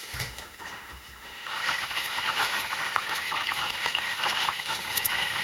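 Butter melting in a steel saucepan, sizzling faintly with fine crackles. The sizzle comes in about one and a half seconds in and cuts off suddenly near the end.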